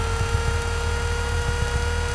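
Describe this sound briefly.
Piper Warrior's four-cylinder Lycoming engine heard through the headset intercom feed while taxiing: a steady whine over a low rumble.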